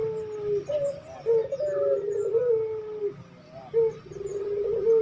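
Barbary dove (puter) cooing: a series of rolling coos, each short note leading into a long held note that sags slightly in pitch.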